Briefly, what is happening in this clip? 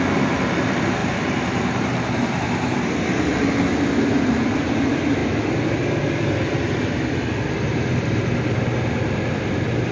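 Rebuilt Cummins QSL 8.9 six-cylinder diesel driving a crane's generator set, running steadily at about 1750 rpm under load during its test after overhaul, swelling a little now and then as the load changes.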